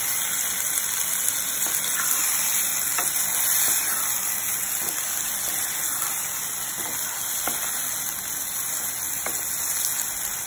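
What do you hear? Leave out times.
Yogurt-marinated chicken sizzling in hot oil in a kadai on high heat, with a few knocks of a wooden spatula against the pan. The sizzle slowly grows quieter.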